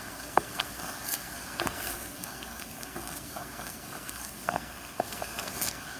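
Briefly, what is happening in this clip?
Wooden spoon stirring thickening teriyaki sauce in an enameled cast-iron saucepan: soft scrapes and irregular light clicks of the spoon against the pot.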